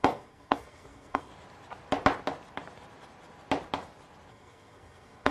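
Chalk tapping and scraping on a chalkboard as words are written: a dozen or so short, sharp taps at irregular intervals, faint overall.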